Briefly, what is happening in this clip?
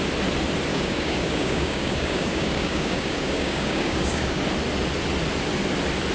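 River water rushing steadily, an even, unbroken noise strongest in the low and middle range.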